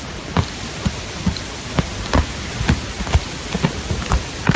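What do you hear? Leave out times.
A calico cat sucking and chewing on a fleece blanket.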